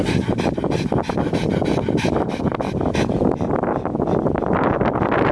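A Boston terrier panting close to the microphone, mouth open, mixed with wind buffeting the microphone: a rough, crackly, uneven noise throughout that grows fuller in the last two seconds.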